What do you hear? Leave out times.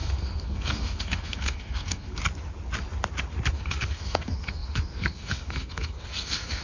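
Footsteps through forest-floor leaf litter: irregular snaps and crackles of dry leaves and twigs underfoot.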